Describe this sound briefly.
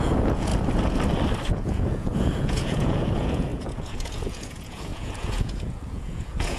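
Wind buffeting an action camera's microphone as a downhill mountain bike rolls fast over a dirt trail, with tyre noise and scattered clattering knocks from the bike over bumps.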